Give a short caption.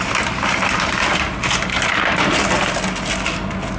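Leaf lettuce being torn and pulled apart by hand, with the crinkling of a thin plastic clamshell tray: many short, irregular rustles and crackles over a faint steady hum.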